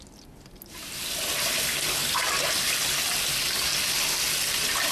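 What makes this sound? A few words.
water tap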